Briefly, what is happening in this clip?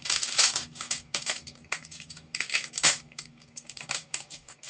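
Trading-card pack wrapper crinkling and tearing open, a dense run of crackles, with cards being handled.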